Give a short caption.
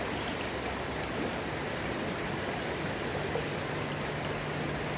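Shallow river rushing steadily over a pebbly riffle, an even wash of water.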